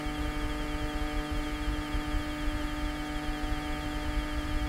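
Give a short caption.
A steady electrical hum made of several held tones that never change, over a low, uneven rumble.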